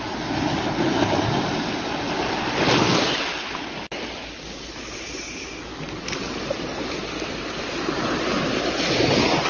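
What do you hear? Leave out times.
Small sea waves breaking and washing up a pebbly sand shore.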